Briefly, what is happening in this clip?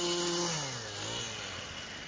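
Husqvarna power broom, a small gas engine on a shaft tool spinning a bristle sweeper brush through lawn and gravel.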